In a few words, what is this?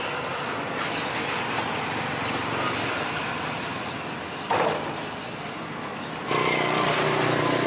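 street traffic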